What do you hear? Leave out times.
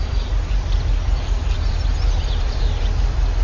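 Approaching train: a low rumble that grows steadily louder as the locomotive draws nearer, with birds chirping over it.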